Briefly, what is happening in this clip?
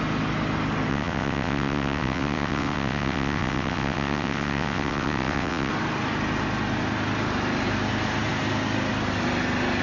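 Diesel engine of a heavy-haul truck rig carrying a Shinkansen car, running steadily as the rig rolls slowly past.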